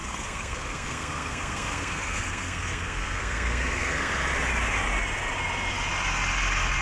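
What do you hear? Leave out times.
City street traffic.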